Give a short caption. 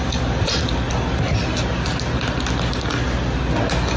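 Scattered soft clicks and smacks of someone chewing food over a steady low room hum.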